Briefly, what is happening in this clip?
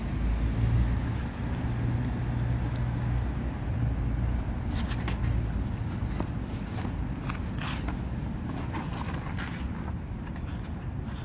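Pages of a thick, heavy book being turned by hand: several brief paper rustles and slides.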